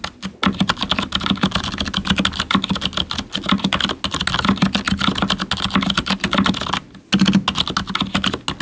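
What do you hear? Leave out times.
Fast, continuous typing on a 60% mechanical keyboard fitted with Gazzew Boba U4 62g silent tactile switches (Krytox 205g0 lubed and filmed), a brass plate in a plastic case, and GMK keycaps. The keystrokes run in a dense stream broken by a few brief pauses.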